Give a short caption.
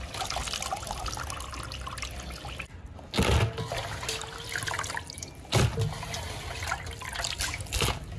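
Water poured and splashing in a steel bowl as whole raw shrimp are swished and rinsed in it by hand.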